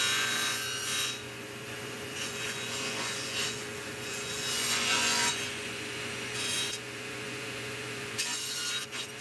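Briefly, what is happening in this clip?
Table saw running and cutting through a plywood panel as it is fed along the fence.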